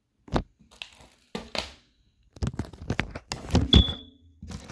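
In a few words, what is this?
shrink wrap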